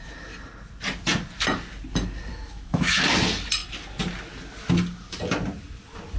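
Scattered knocks and clunks, with some rustling, as a hand-bent water-heater anode rod is handled and worked into the top of the tank.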